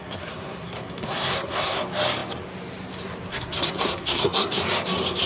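Sandpaper rubbed by hand over a freshly painted metal panel in repeated quick, uneven strokes.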